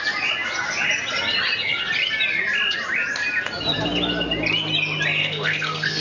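White-rumped shamas (murai batu) singing in competition cages: a dense, overlapping stream of whistles, chirps and harsh notes from several birds at once. A steady low hum joins in about three and a half seconds in.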